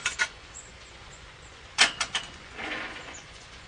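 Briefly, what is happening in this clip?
Steel square tubing and angle iron being handled and set down on angle-iron rails: a few short scraping slides of metal on metal and scattered sharp clanks and clicks.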